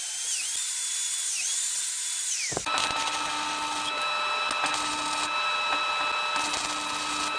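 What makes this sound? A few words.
angle grinder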